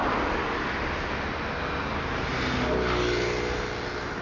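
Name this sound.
road traffic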